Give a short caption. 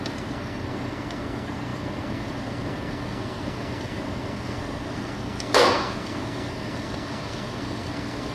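Steady fan hum with two sharp knocks.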